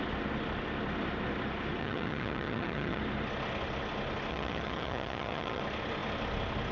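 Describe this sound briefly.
A heavy military truck's reversing alarm beeping repeatedly over its diesel engine running.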